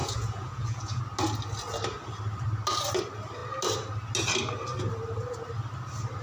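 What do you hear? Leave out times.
A metal slotted spoon scraping and knocking against a metal colander and an aluminium pot as boiled rice is spooned out: about half a dozen scattered clinks.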